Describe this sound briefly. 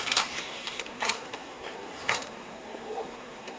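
Slot-loading combo drive ejecting a DVD: a faint high whine.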